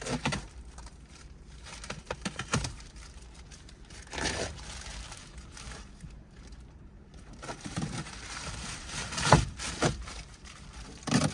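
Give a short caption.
Rustling and irregular knocks and bumps of a person shifting around in a cramped car.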